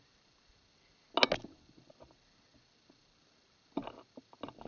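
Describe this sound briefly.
Knocks and clatter on a fishing boat.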